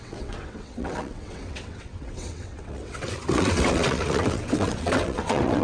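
Cardboard boxes and bagged recycling being handled and shifted about: an irregular crackling and rustling that grows louder and busier about three and a half seconds in.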